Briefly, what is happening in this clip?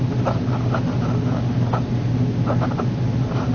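Livescribe smartpen scratching on notebook paper in short, irregular strokes as words are written, over a steady low hum.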